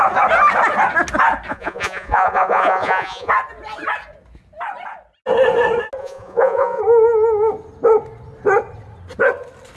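Dogs barking excitedly in alarm at a stuffed toy tiger. The barks come in a rapid dense string at first, then as separate sharp barks about every half second to second, with a long wavering held note in the middle.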